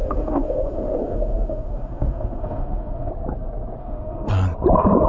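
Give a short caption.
Muffled underwater gurgling and churning of pond water heard through a submerged camera, dull and bass-heavy.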